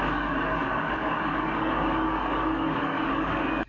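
A loud, steady rushing drone from a TV drama's soundtrack, starting and cutting off abruptly. It is the eerie noise that one character hears and others do not.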